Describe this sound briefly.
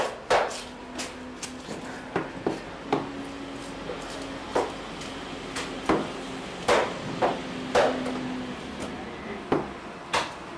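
Heavy cleaver chopping through a tuna and striking a wooden cutting block.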